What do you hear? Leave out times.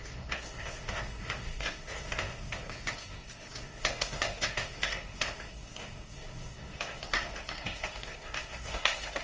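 Bernese Mountain Dog eating kibble with steak and gravy from a stainless steel bowl: sloppy wet chewing and gulping, with a steady patter of small clicks from teeth and kibble against the metal bowl and now and then a louder clink.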